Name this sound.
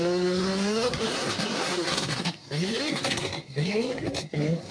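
car engine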